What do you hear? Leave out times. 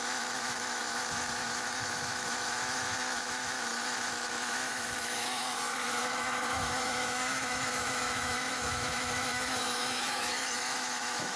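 Nitro two-stroke glow engine of an HPI Savage XL 5.9 RC monster truck running steadily at a standstill on its break-in tank, a high, even drone.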